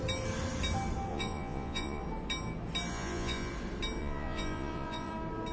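Diesel-hauled passenger train running: a steady low rumble with regular clacks about twice a second, and held tones over it.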